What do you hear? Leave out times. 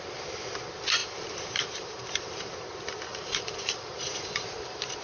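Metal clamp handling on a fletching jig: a short scrape.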